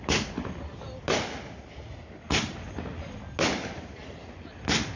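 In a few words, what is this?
fireworks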